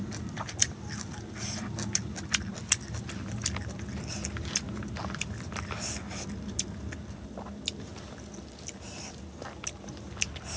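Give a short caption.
Close-miked chewing and lip-smacking of a mouthful of rice and greens, with many short, sharp wet mouth clicks, over a steady low hum.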